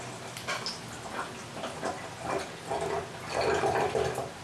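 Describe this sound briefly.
Kitchen mixer tap dripping faintly into a stainless steel sink, heard as irregular soft ticks.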